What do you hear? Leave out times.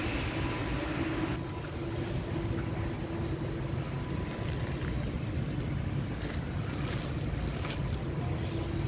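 Steady low background rumble of a large warehouse store.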